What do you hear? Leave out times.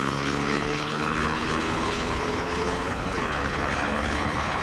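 Race motorcycle engine on a track, revs climbing and falling again and again, with several sharp drops in pitch at gear changes.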